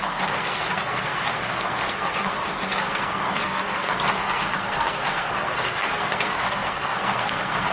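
HO-scale model train running around the layout on Geoline track: a faint steady rattle of many small clicks as the wheels roll over the rails and joints, over a steady low hum.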